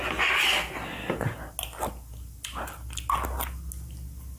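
A metal spoon scraping the last scraps of noodles from a plastic plate, with a loud rasp about half a second in. Scattered small clicks and chewing follow as the spoon goes to the mouth.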